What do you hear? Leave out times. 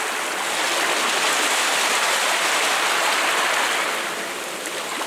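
Small sea waves washing in over rocks and the stony shore.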